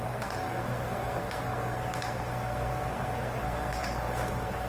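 Several faint computer mouse clicks, some in quick pairs, over a low steady background hum.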